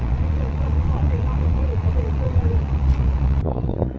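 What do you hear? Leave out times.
Low rumble of wind buffeting the microphone and road noise while riding a bicycle.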